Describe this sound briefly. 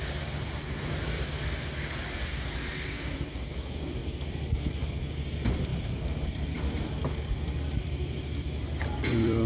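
Room tone of a large exhibition hall: a steady low hum with a faint murmur of distant voices and a few light knocks.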